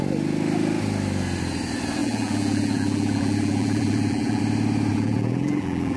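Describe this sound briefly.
Engine of a coursing lure machine running under load.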